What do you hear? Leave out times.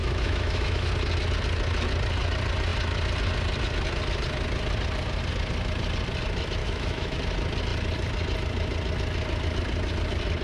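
1969 McCormick 434 tractor's 2.5-litre four-cylinder diesel engine idling steadily.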